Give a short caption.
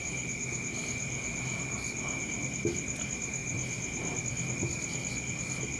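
Steady high-pitched trilling of crickets.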